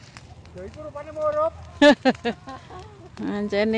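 People's voices talking and calling out, loudest in a sharp outburst about two seconds in and a longer held call near the end.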